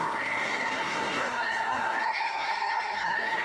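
Several roller-coaster riders screaming together, in long held screams that overlap and slide in pitch.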